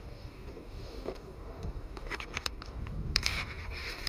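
Wind buffeting the microphone as a low rumble, with a run of sharp clicks and rattles from about two seconds in to three and a half seconds.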